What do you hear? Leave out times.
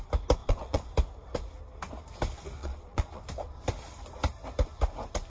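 Hands rapidly striking red padded strike pads strapped to a tree trunk as a makeshift Wing Chun wooden dummy.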